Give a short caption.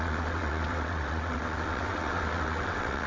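Light aircraft's piston engine and propeller running steadily, a constant low drone with no change in power.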